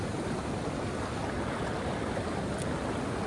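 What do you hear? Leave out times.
Mountain stream water rushing in a steady, even wash.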